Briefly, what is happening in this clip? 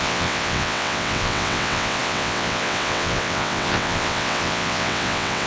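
Heavy typhoon rain and strong wind: a steady rush of downpour.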